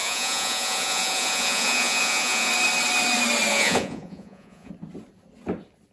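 Cordless drill running under load into a timber strut for about four seconds. Its motor whine rises as it spins up, holds steady, then cuts off and winds down. A few light knocks follow.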